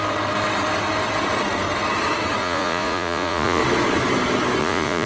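Countertop blender with a glass jar running steadily, its motor whirring as it blends blackberries, banana and yogurt into a smoothie.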